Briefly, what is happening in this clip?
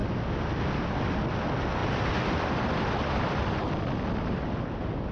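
Small fishing boat running at speed under its outboard motor: a loud, steady rush of wind on the microphone mixed with engine and water noise.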